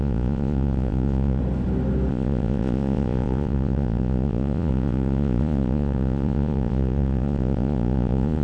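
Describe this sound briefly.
Single-engine light aircraft's piston engine and propeller droning steadily, heard from inside the cockpit on the final approach to landing.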